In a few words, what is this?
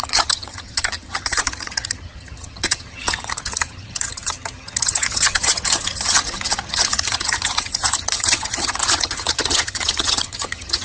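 biscuit wrapper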